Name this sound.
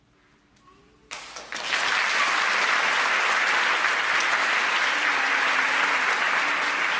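audience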